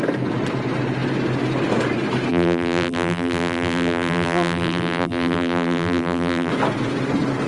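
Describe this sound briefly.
Class 08 diesel shunter's English Electric six-cylinder diesel engine running steadily as the locomotive moves slowly along the track.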